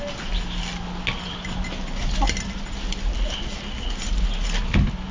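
Cleaver blade cutting and scraping through roast leg of lamb, with a few light clicks and one sharp knock near the end.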